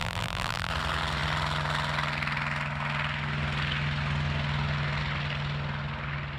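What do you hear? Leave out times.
Piston-engined propeller airplane flying past.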